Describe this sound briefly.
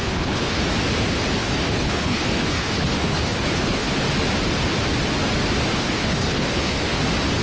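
Steady, loud rush of wind over a camera mounted on an airplane's wing in flight: an even hiss with no engine note standing out.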